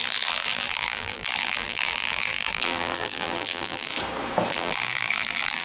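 Hand pepper mill grinding black peppercorns, a gritty crunching in a run of short, irregular twists.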